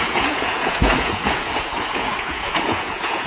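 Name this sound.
splashing water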